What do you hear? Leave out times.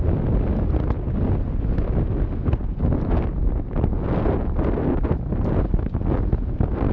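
Wind buffeting the action camera's microphone as a mountain bike descends a dry dirt and loose-rock trail at speed, under frequent knocks and rattles from the bike and tyres over the rough ground.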